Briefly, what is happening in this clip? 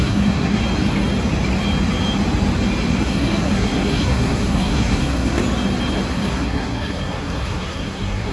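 Steady hum of a C751B MRT train standing at a platform with its doors open, its air-conditioning and onboard equipment running, along with the open station's ambience.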